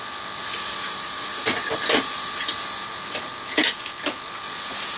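A handful of light clicks and knocks from small hard objects being handled, such as model locomotives being put down and picked up. They come in two clusters, about one and a half to two seconds in and again around four seconds, over a steady electrical hum.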